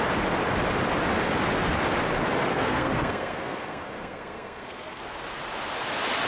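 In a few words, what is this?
water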